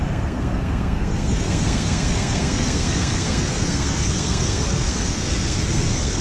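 Waterfall roar: a steady, loud rushing of falling water. The hiss brightens about a second in and cuts out for an instant near the end.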